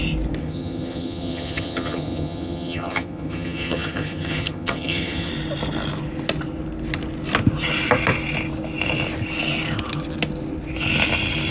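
Plastic fashion dolls being handled and moved about: light scraping and rustling of doll clothes, with a few sharp plastic clicks and knocks, the loudest two close together a little past the middle, over a faint steady hum.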